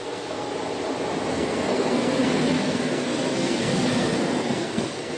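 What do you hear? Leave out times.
Mumbai suburban electric local train running at speed, its wheels clattering rapidly over rail joints, with the rushing noise of another local train passing close alongside.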